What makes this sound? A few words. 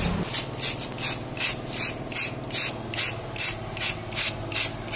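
spray can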